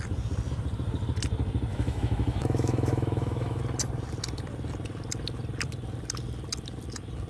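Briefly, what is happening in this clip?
Eating sounds from boiled pig's head meat being bitten, chewed and pulled apart by hand: many short sharp clicks and smacks.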